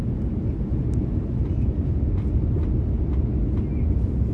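Steady low rumble of a jet airliner's engines and rushing airflow, heard inside the cabin during the descent to land, with a short click near the end.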